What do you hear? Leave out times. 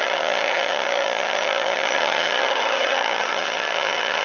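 CNC milling machine taking a cut in a metal block with a 25 mm indexable end mill fitted with APMT 1003 carbide inserts, at about 1600 RPM and 1 mm deep. The spindle and cutter make a steady, even whine.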